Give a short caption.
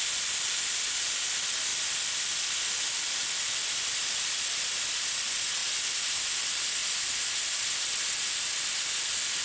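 Grinding wheel of a CNC profile grinder cutting a rubber roller: a steady, even hiss that does not change, with faint steady tones from the machine underneath.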